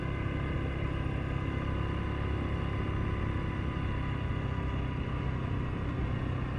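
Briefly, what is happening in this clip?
Suzuki King Quad 750 ATV's single-cylinder engine running under way at a steady pace, its note rising and falling slightly with the throttle, over tyre noise on gravel.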